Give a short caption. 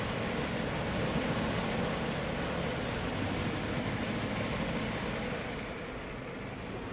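Southern Pacific diesel-hauled passenger train running along the track.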